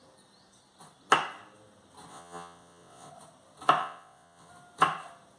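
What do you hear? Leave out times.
Kitchen knife chopping jalapeño peppers on a wooden cutting board.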